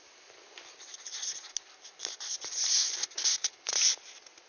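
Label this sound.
rustling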